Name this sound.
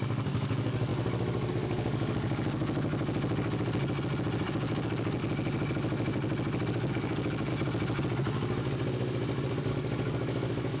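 motorcycle engine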